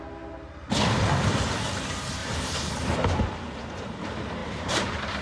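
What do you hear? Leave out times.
Freight locomotive horn sounding briefly.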